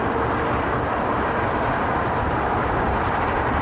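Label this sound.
freight train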